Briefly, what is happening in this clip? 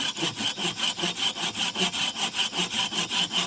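Hand pruning saw cutting through a peeled wooden pole in quick back-and-forth strokes.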